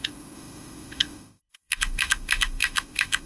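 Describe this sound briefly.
Zeal Clickiez 40g mechanical keyboard switches in an FR4 plate and aluminium case, one key pressed over and over, each press a sharp click-clack. It starts with a few faint presses of a bare linear switch with no keycap.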